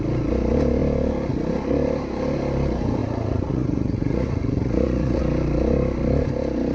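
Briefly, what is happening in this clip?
Single-cylinder four-stroke dirt bike engine running on a trail ride, its pitch rising and falling, with clatter over the top.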